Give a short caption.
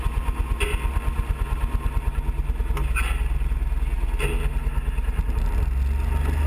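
Small engine of an off-road kart (dune buggy) idling close by, with a fast, even pulse.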